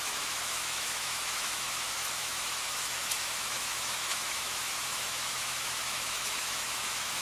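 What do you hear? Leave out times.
Heavy rain falling on trees, lawn and a wet road, a steady even hiss.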